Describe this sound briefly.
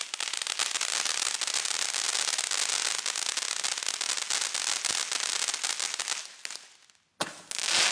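Crackling fountain firework burning. It starts as a steady hiss of spraying sparks.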